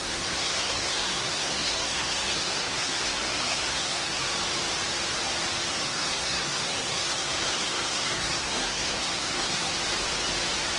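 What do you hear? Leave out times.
A steady, even rushing hiss that does not change, with a faint steady hum underneath.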